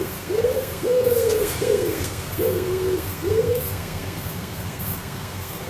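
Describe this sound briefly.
A dove cooing.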